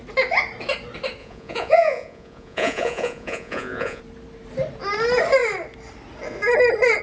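A baby babbling and laughing in short high-pitched bursts, some in quick repeated pulses, over a faint steady hum.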